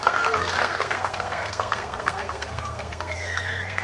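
Scattered shouts and calls from players and spectators at a rugby league match, with a low steady hum underneath.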